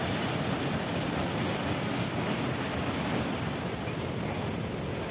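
Water gushing through an open dam shutter and churning white down a narrow masonry spillway channel: a loud, steady rush.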